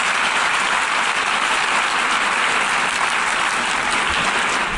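A large audience applauding steadily in a big hall, a dense even patter of many hands clapping that eases slightly near the end.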